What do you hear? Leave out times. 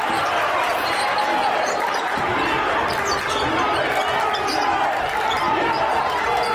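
Basketball dribbled on a hardwood gym floor, over a steady hubbub of voices from the spectators and players.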